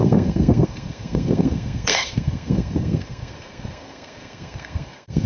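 A pellet gun (Remington Vantage .177 air rifle) fires a single shot about two seconds in, a short sharp crack. There is low rustling noise before it.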